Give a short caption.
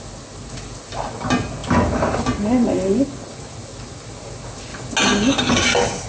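Cooking tongs knocking and clattering against a frying pan as fishballs are turned while they fry.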